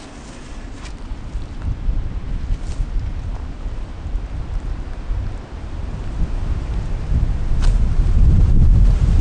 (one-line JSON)
{"title": "levada east from Camacha - wilted branch", "date": "2015-05-06 15:52:00", "description": "a wilted branch floating down the levada dragging garbage. as it passed under a concrete footbridge every few seconds it made a scratching sound.", "latitude": "32.68", "longitude": "-16.84", "altitude": "631", "timezone": "Atlantic/Madeira"}